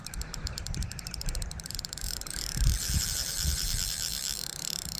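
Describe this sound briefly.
Fixed-spool spinning reel being wound in.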